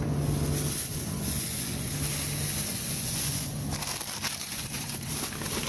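Plastic grocery bags crinkling and rustling as they are handled, with the crackles coming thicker in the second half, over a steady low hum.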